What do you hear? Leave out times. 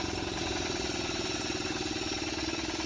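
Gas-fired 1-inch-scale Minnie live-steam traction engine running after a restart.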